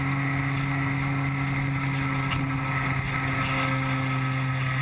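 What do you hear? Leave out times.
RC model airplane's motor and propeller heard from on board the plane, running at a steady pitch.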